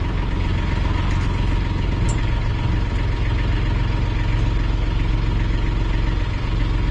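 A sailboat's new Beta Marine diesel inboard engine idling steadily, with no throttle applied.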